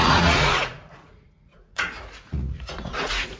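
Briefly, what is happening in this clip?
Cordless reciprocating saw running, cutting the truck's steel frame.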